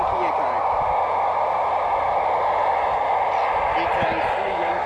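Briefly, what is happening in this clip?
Loud, narrow-band hiss from a 2 m FM receiver tuned to an amateur satellite's downlink.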